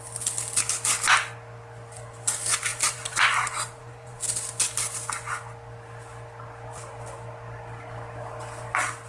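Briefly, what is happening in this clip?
Chef's knife cutting raw cabbage on a wooden cutting board.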